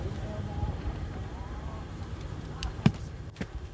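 A sharp hollow knock about three seconds in, with a couple of lighter clicks around it, as bamboo sap tubes are handled on the vendor's motorbike rack. Faint voices and a low rumble sit underneath.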